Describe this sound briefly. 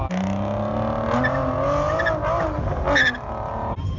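Sports car engines revving and pulling away in several short clips. In the longest clip an engine's note climbs steadily in pitch as it accelerates.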